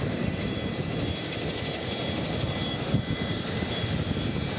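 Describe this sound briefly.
Boeing 737-200's Pratt & Whitney JT8D turbofan engines running at low taxi power at close range: a loud, steady rumble with a steady high-pitched whine over it.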